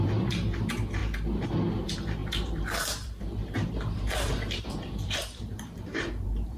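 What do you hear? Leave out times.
Red bell pepper being bitten and chewed close to the microphone: irregular crisp crunches with wet mouth sounds.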